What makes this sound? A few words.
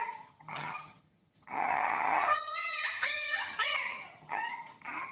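dog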